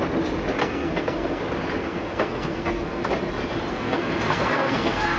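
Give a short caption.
Steel-wheeled passenger and baggage cars of a circus train rolling by, the wheels clicking and clacking irregularly over the track above a steady rumble.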